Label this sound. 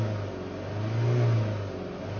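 car engine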